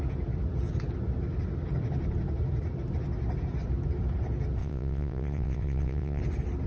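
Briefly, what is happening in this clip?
Green colored pencil scribbling on sketchbook paper, a steady soft scratching as small tree shapes are filled in along a distant tree line.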